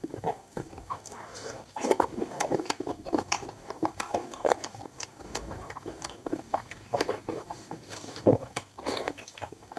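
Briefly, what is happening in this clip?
Close-miked chewing and mouth sounds of rice and chicken curry eaten by hand: wet smacking and many small clicks.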